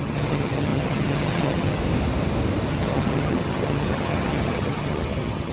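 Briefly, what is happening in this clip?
Sea surf on a sandy beach.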